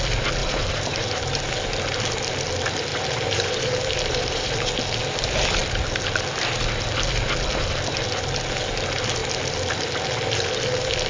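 Butter and Cajun seasoning sizzling steadily in a pan on a portable camp stove, with scattered light crackles. Now and then a fork clicks and scrapes on an enamel plate.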